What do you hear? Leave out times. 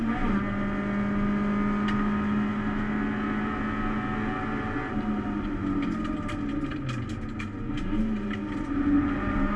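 Cabin sound of a Toyota Starlet EP91 race car's 4E-FE four-cylinder engine under hard acceleration.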